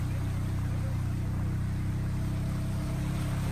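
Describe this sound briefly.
A vehicle's engine running steadily with a constant low hum as it drives along a woodland trail, under a continuous rushing noise.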